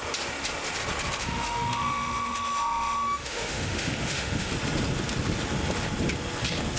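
Ready-mix concrete truck running while wet concrete pours down its chute into the slab forms and is raked into place: a steady, continuous engine-and-concrete noise.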